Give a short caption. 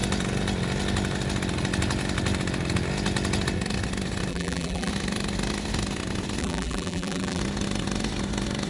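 Stihl MS211 chainsaw's small two-stroke engine idling steadily on its first runs after a restoration and carburetor adjustment, running evenly.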